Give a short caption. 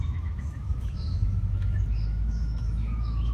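A faint siren wailing slowly.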